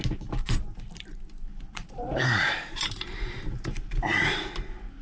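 Scattered light clicks and taps of a rubber track being worked by hand over the plastic sprockets and road wheels of an RC tracked skid steer. There are two short breathy sounds, about two and a half and four and a half seconds in.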